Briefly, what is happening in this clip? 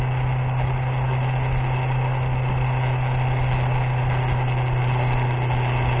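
Motorcycle engine running steadily under way: a constant, unchanging drone with no revving up or down.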